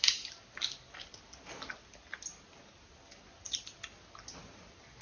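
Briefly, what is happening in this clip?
Boiled crawfish being peeled and eaten close to the microphone: shells cracking and wet chewing and mouth sounds, heard as scattered short clicks and smacks.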